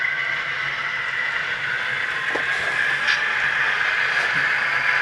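SoundTraxx Tsunami sound decoder in an HO-scale Proto 2000 E8 model locomotive playing its twin EMD 567 diesel engine sound through the model's small speaker, steady and slowly growing louder as the model runs past. A few faint clicks sound in the second half.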